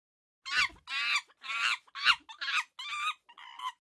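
A chicken clucking and cackling: about seven short, high calls in quick succession, each falling in pitch at its end.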